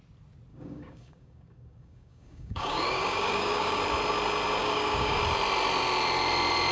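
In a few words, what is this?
hydraulic pump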